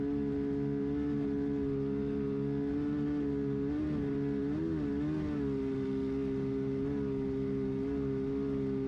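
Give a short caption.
Kawasaki 750 two-stroke jet-ski engine driving a jet jon boat at steady high throttle, a loud steady drone.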